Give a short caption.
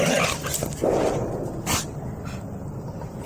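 Galgos (Spanish greyhounds) play-fighting, with scattered scuffling over a steady low background hum.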